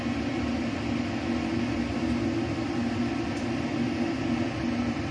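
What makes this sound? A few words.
hum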